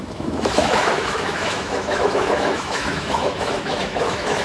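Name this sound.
running water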